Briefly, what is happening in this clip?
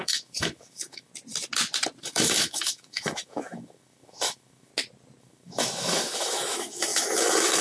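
Hands opening a sealed box of trading cards: plastic wrap crinkling and tearing and cardboard scraping, in two longer stretches with scattered taps and clicks between.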